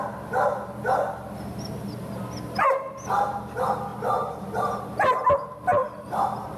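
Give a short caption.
A dog barking and yipping in short, pitched calls.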